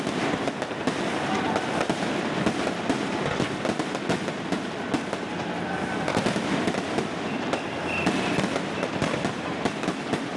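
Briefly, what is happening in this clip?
Fireworks barrage: aerial shells bursting overhead over a continuous crackle, with many sharp bangs in quick succession and no let-up.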